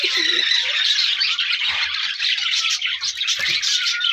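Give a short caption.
A dense, continuous chorus of many small birds chirping.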